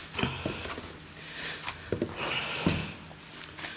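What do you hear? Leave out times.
Bare hands kneading and squeezing wet minced pork and game sausage meat in a plastic crate: irregular squelches and slaps, about six louder ones. The meat is being worked with added water so the protein swells and binds. A low steady hum sounds throughout.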